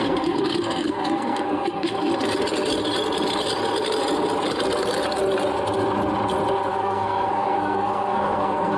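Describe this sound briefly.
Twin-shaft shredder running, its toothed cutters turning with a steady mechanical drone.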